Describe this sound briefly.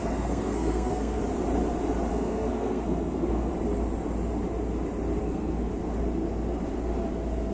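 Steady rumble of a red Keikyu electric train running along the next track, heard from inside the cab of a train standing at the platform, easing off gradually as it moves away, over a low electrical hum.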